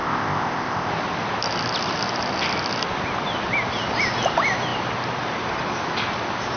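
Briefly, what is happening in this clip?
Small birds chirping against a steady background hiss.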